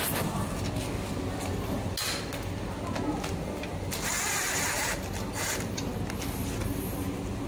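A cordless drill-driver runs for about a second and a half near the middle, tightening a bolt on a bicycle rear rack. It is set among light handling noise, with one sharp click a little earlier.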